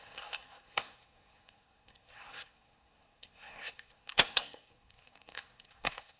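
Hands handling a shrink-wrapped trading-card box and its metal tin: scattered sharp clicks and taps, the loudest a little past the middle, with soft rubbing and scraping of cardboard and plastic wrap in between.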